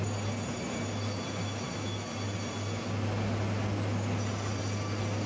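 Sawmill machinery running: a steady low hum with an even rushing noise over it, with no distinct knocks or cuts.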